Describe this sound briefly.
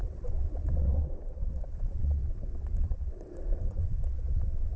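Underwater sound from a camera held below the surface: a loud, muffled rumble and sloshing of moving water against the housing, rising and falling, with gurgling and small clicks.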